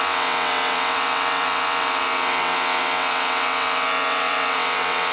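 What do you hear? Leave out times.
1945 Rocket Victor .45 spark-ignition two-stroke model engine running at high speed on a 13x6 wooden propeller, a steady buzz.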